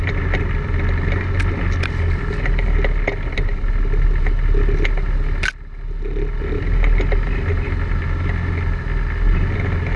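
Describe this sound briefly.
All-terrain vehicle engine running steadily, with scattered sharp clicks and knocks from the machine jolting over a rocky, root-covered trail.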